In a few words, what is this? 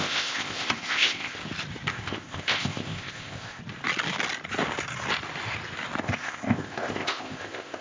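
skis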